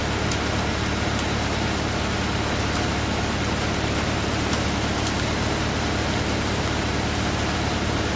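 Steady hiss with a low, steady engine hum underneath from an idling 4x4 pickup, and a few faint ticks scattered through it.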